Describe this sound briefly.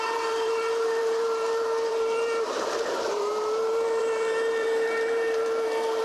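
G-scale model trains running on garden track, wheels rolling and clicking quickly over the rail joints.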